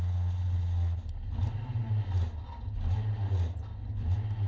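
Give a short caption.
A 1-litre stock car's engine, heard from inside the stripped cabin, running at low speed with uneven throttle.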